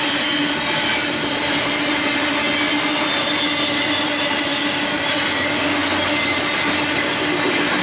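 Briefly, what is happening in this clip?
BNSF double-stack intermodal train's container well cars rolling past: a steady rumble and clatter of steel wheels on rail.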